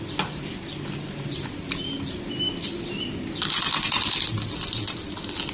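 Crunching of a crisp krupuk (Indonesian fried cracker) bitten and chewed: a fast run of sharp crackles lasting under a second just past the middle. Faint short bird chirps sound a little earlier.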